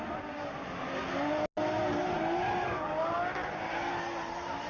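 Two drift cars sliding side by side, engines revving and tyres squealing, with a wavering pitch. The sound cuts out for a split second about a third of the way in.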